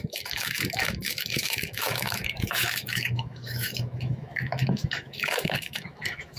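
Foil wrapper of a hazelnut wafer chocolate bar crinkling as it is peeled back, with crisp crunching bites into the wafer and chewing.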